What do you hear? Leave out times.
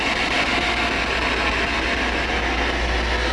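Ghost hunter's spirit box giving a steady hiss of radio static, with a low hum underneath, while it is listened to for a spirit's answer.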